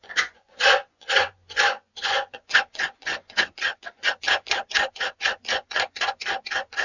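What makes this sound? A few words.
hand file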